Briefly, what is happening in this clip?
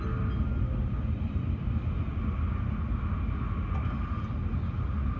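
Steady low rumble and rushing noise inside the passenger car of a Tokaido Shinkansen Kodama train running at speed.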